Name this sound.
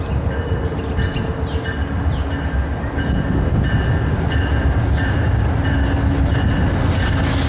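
train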